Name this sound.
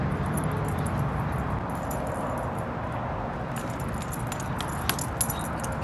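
metal jingling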